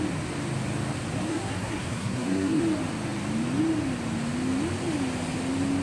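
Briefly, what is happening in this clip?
Racing jet boat's engine running hard through whitewater rapids.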